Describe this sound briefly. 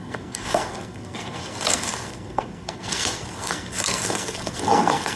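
Plastic packaging crinkling and tearing as a Priority Mail mailer is pulled open and bubble wrap is cut with a knife, with irregular sharp snaps and crackles.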